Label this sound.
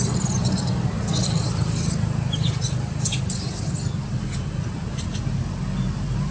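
vehicle engine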